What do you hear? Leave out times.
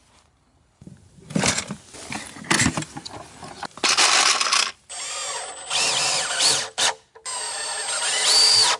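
Makita 18V cordless drill-driver driving screws into timber planks in a series of short and longer runs, the motor whine rising in pitch as each run spins up and cutting off between screws. A few sharp knocks come before the first run.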